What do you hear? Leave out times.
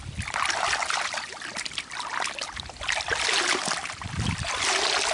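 White chickens lying on the forest floor give a few short, high clucking calls over a steady low hum. After a cut, water splashes and sloshes as a white chicken is dunked and swished in a river.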